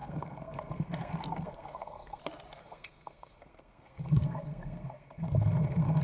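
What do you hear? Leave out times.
Scuba diver breathing through a regulator underwater: a short hiss on each inhale.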